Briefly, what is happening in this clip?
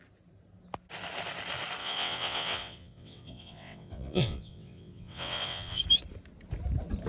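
Pigeon wings flapping in bursts.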